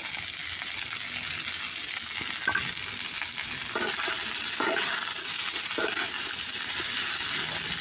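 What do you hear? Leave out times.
Chopped capsicum and beans sizzling steadily in hot oil in a kadai, with a spatula stirring and scraping against the pan in separate strokes.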